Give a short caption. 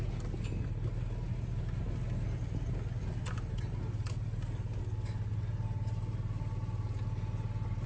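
Side-by-side utility vehicle driving slowly across a rough pasture: a steady, unchanging engine drone.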